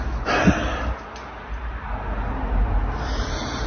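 A man's soft exhale close to the microphone about half a second in, then faint room noise.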